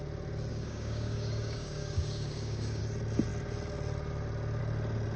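Boat's outboard motor running steadily at trolling speed, a low even hum with water washing behind the stern. Two small knocks, about two and three and a half seconds in.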